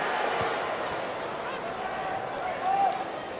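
Steady crowd noise of football supporters in a stadium: a hum of many voices, with a faint held voice rising out of it about two and a half seconds in.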